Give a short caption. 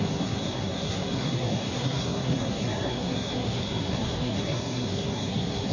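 Steady low room roar inside a large supermarket, with a faint, steady high-pitched whine over it.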